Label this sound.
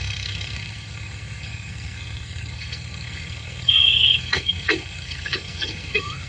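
knocking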